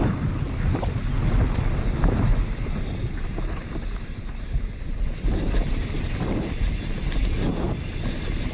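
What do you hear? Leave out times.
YT Capra enduro mountain bike descending a dirt trail at speed: tyres rolling over loose dirt with frequent rattles and knocks from the bike over bumps. Wind rumbles on the microphone.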